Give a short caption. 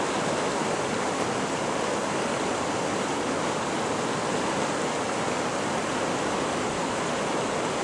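Mountain river water rushing over rocks in whitewater rapids.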